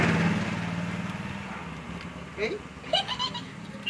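A motor vehicle's engine, loudest at the start and fading away over about two seconds as it passes.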